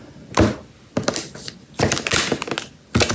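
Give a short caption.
A deck of affirmation cards being shuffled and handled on a tabletop.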